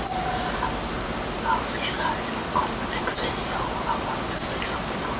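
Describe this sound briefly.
A woman whispering close to a microphone, with crisp hissing 's' sounds scattered through the whisper.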